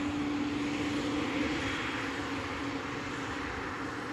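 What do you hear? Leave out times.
Airbus A220's Pratt & Whitney PW1500G geared turbofans running at taxi power as the jet turns onto the runway.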